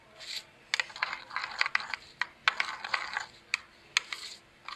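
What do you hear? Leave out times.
A metal spoon stirring thick ketchup sauce in a bowl, clinking and scraping against the bowl in irregular strokes.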